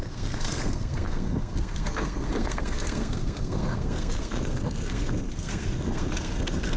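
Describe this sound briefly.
Mountain bike ridden fast down a dirt forest trail: wind buffeting the microphone over the tyres on dirt, with frequent rattles and knocks from the bike as it runs over roots and bumps.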